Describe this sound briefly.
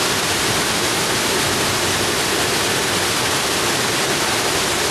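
Tall plunge waterfall: a steady, even rush of falling water.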